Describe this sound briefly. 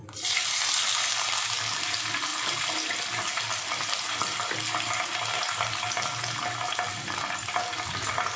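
Pabda fish going into hot mustard oil in a kadai.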